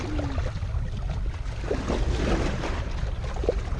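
Bow wave rushing and splashing along a sailboat's hull as a pilot whale bow-rides and surfaces close alongside, over a steady low rumble.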